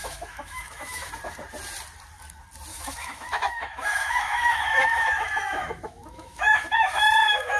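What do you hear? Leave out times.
Gamecocks crowing several times, one after another.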